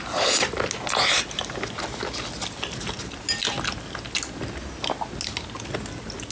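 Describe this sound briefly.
Close-miked eating of braised pork trotters: irregular wet biting and chewing of soft skin and tendon.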